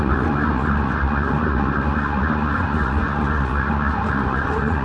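A siren-like tone warbling rapidly and evenly, over a steady low rumble.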